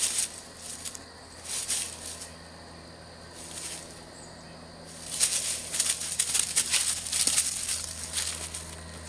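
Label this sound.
leaves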